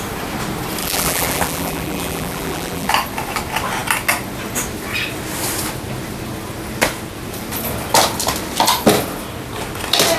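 A crow handling a small plastic water-jug cap in a wire cage: irregular sharp taps, clicks and knocks, some in quick clusters, as the cap is pecked and knocked against the perch and cage floor, over a steady background hiss.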